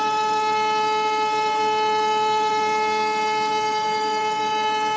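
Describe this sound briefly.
A Siemens-Schuckert E57 civil-defence siren is running at full speed. It holds a loud, steady tone that neither rises nor falls.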